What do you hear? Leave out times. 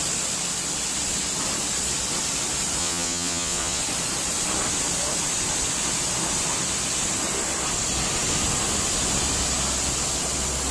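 Petrol-engine pressure washer with a Honda GX690 engine running.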